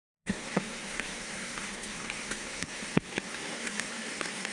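Steady rain falling on foliage, with scattered sharp ticks of single drops striking close up; the sound starts abruptly about half a second in.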